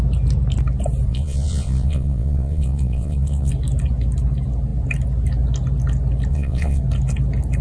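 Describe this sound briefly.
Tabby cat chewing wet seafood cat food close to the microphone: a run of small wet clicks and smacks, over a steady low hum.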